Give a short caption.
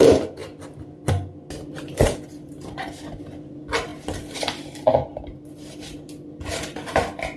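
A cardboard shipping box being opened and handled by hand: packing tape peeled off, flaps pulled open and the boxed product lifted out.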